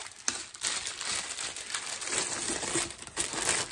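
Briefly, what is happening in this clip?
A thin frosted plastic bag crinkling and rustling in the hands as a wearable breast pump is pulled out of it, a dense, irregular crackling.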